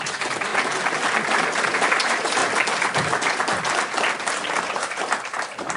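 Audience applauding for a prize winner, a dense clatter of claps that thins toward the end and then cuts off suddenly.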